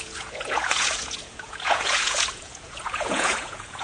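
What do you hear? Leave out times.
Shallow stream water splashing and sloshing in irregular bursts as a person's hands work in the water and legs wade through it.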